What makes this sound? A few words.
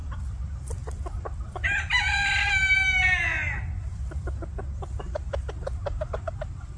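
rooster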